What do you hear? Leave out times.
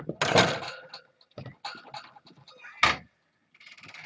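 Kittens bumping and brushing against a camera at floor level.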